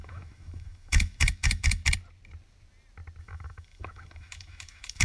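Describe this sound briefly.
Hephaestus T21 airsoft rifle firing a quick string of about five sharp shots.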